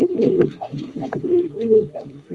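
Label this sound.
pigeon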